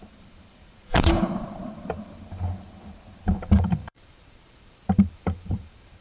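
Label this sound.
shotgun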